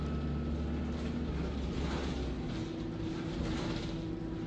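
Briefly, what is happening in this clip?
Diesel engine and automatic gearbox of a single-deck bus heard from inside the passenger saloon.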